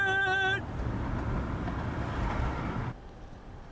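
A woman's drawn-out vocal whoop for the first moment, then the steady road and engine noise heard inside the cab of a moving camper van, which drops away to a quieter background a little after three seconds.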